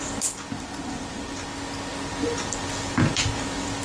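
A few faint, sharp metal clicks from tweezers and small camera parts being handled: one about half a second in, then two in quick succession near the end.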